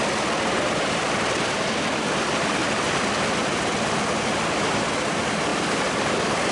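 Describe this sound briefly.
Lockheed Super Constellation's Wright R-3350 radial piston engines running steadily at ground idle with spinning propellers, a loud, even drone.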